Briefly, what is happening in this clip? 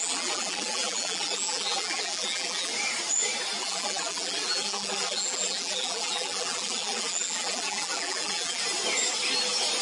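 Scaly thrush (Zoothera dauma) nestlings begging with short, high, thin calls, scattered throughout, over a steady high-pitched background drone.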